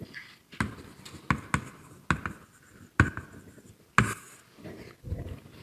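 Chalk writing on a blackboard: a string of sharp taps and short scratchy strokes, irregularly spaced, as a formula is written out.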